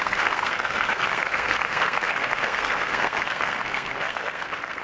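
A large audience applauding: dense, steady clapping that begins to ease off near the end.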